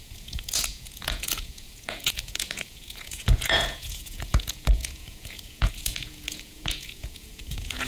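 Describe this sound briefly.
Silicone spatula mashing and stirring blocks of cream cheese in a glass bowl, with many sharp taps and clicks of the spatula against the glass.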